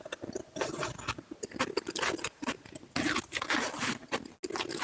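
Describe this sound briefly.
A person chewing food close to the microphone.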